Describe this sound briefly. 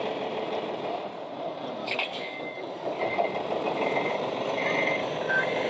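Reversing alarm from a radio-controlled tipper truck's sound module.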